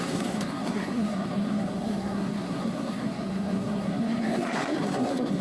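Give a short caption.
Diesel engines of a Mahindra 575 DI tractor (four-cylinder, 2730 cc) and a backhoe loader running at a steady speed, with scattered knocks and clatters over the drone.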